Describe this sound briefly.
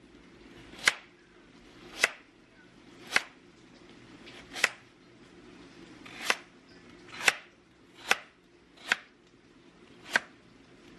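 Kitchen knife slicing a carrot into rounds on a plastic cutting board.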